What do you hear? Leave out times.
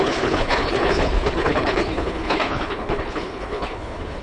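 Tobu 50090-series electric train pulling away and accelerating past.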